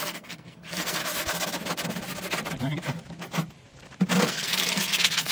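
Hard-grit sanding sponge rubbing over the rusty steel lid of a Traeger pellet grill in repeated strokes, with short breaks about half a second in and around three and a half seconds in.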